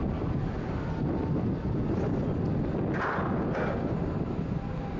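Wind buffeting the microphone on a ferry's open deck, over a low steady rumble of the ship under way. A brief brighter hiss rises about three seconds in.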